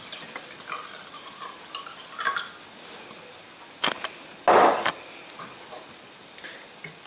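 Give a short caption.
Liquid poured from a glass measuring jug into a wine glass.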